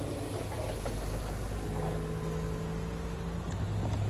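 Road traffic moving over the level crossing once the gates are up: a car engine running, growing louder near the end as an SUV drives over the tracks.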